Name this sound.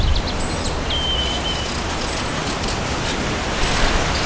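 potato peeling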